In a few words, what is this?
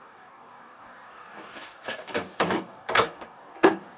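pull starter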